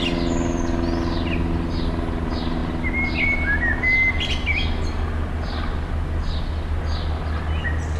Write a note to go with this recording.
just a quiet place ? Captation : ZOOMH6